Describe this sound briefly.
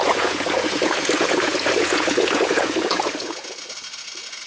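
A pot of wax boiling hard.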